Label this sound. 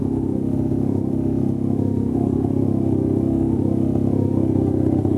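car engine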